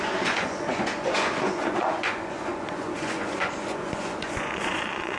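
Seven-week-old Maine Coon kittens playing around a plastic ball-track cat toy with a cardboard scratch pad: scattered scratches, scuffles and light knocks, the loudest about two seconds in.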